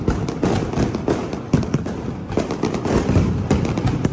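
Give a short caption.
Fireworks display: a continuous barrage of bangs and crackling from many shells bursting one after another, with no let-up.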